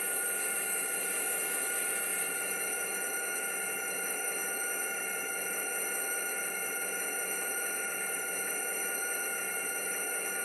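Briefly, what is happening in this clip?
HO-scale model freight train rolling past: a steady mechanical hum with several constant whining tones, unchanged in loudness.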